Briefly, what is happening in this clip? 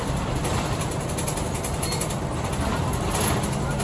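Route bus's diesel engine running steadily with tyre and road noise, heard from inside the cabin as the bus drives along at a steady speed.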